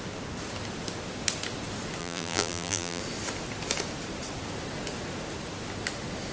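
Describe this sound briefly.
Sheet of Kami origami paper being folded and pinched by hand: irregular sharp crinkles and clicks of the paper over a steady hiss.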